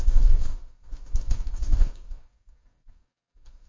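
Typing on a computer keyboard: a quick, dense run of keystrokes for the first couple of seconds, then a few scattered, quieter ones.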